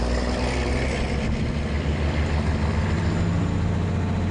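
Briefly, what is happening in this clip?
Semi truck's Detroit Series 60 inline-six diesel engine pulling steadily at highway speed, heard from alongside with road and wind noise.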